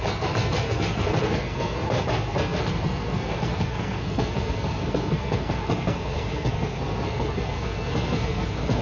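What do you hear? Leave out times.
Sri Lanka Railways S14 diesel multiple unit running through a tunnel, heard from an open carriage door. A steady rumble of wheels on rail is overlaid by clickety-clack over rail joints.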